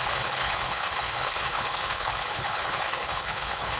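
Chana dal fritter (parippu vada) deep-frying in hot coconut oil in a wok: a steady, dense sizzle and crackle of bubbling oil around dough that has just gone into the oil.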